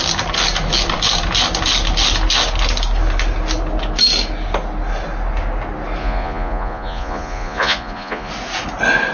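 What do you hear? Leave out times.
A socket ratchet clicking in runs of quick, evenly spaced clicks as the bolts holding a motorcycle's rear-set bracket to the frame are undone, with handling knocks in between.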